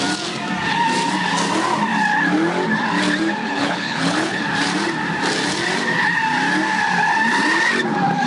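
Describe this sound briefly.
Car spinning donuts: its tyres squeal steadily without a break while the engine revs in repeated short rising pulls.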